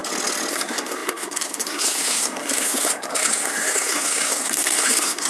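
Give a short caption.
Fine sandpaper (about 250 grit) rubbing by hand over a flat-black painted frame, giving a faint, steady scratchy sanding noise.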